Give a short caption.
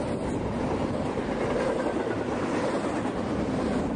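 BNSF double-stack container train's freight cars rolling past close by: steel wheels running on the rails, a steady, loud, unbroken rolling noise.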